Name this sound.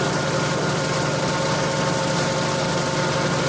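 truck engine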